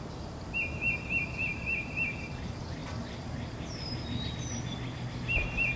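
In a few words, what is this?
birds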